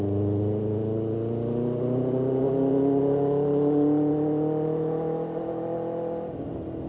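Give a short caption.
BMW S1000RR's inline-four engine pulling in gear, its note rising slowly as the bike accelerates.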